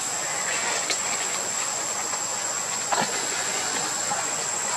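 Steady high-pitched insect drone at one unchanging pitch over a soft outdoor hiss, with two brief faint clicks, about half a second in and about two and a half seconds in.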